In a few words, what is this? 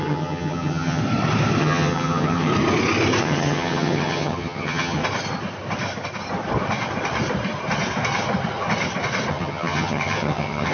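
passenger train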